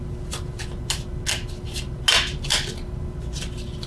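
Tarot cards being handled: a series of short snaps and taps as cards are picked up and the deck is gathered, the two loudest just past halfway.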